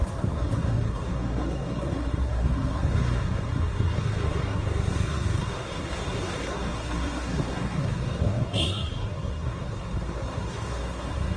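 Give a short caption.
City street traffic heard while riding along: a steady engine and road rumble with cars and motorbikes passing.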